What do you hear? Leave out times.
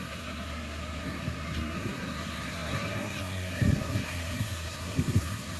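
Distant DIY quadcopter's motors and propellers holding a steady faint hum overhead.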